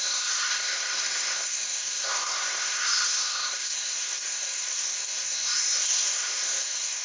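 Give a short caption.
Belt grinder running with a steady high whine while a forged 1080 high-carbon steel knife blank is ground against the belt, the grinding noise swelling with each pass of the blade as the profile is cleaned up.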